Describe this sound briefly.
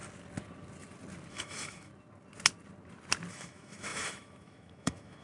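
Scattered small clicks and short rustles of handling, irregular and soft.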